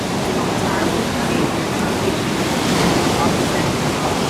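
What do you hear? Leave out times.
Ocean surf breaking on a beach.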